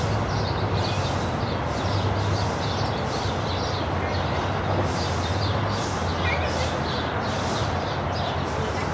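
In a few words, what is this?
ambient noise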